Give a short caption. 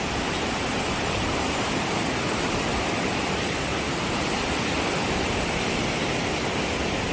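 Mountain stream rushing over rocks.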